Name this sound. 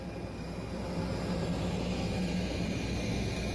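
machinery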